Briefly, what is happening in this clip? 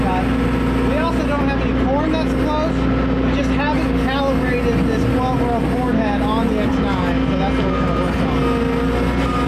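Heavy diesel engine of a John Deere X9 combine running steadily at idle.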